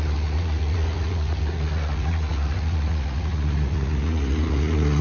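A car engine accelerating, its pitch rising steadily and growing louder from about three and a half seconds in, over a steady low rumble: a Ford Focus with a swapped-in 2.5-litre engine.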